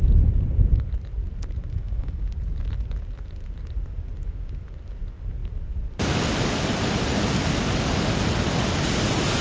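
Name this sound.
water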